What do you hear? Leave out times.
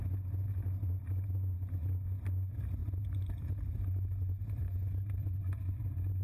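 Steady loud rumble of wind and road vibration on a seat-post-mounted GoPro Hero 2 as the bicycle rides along a city street.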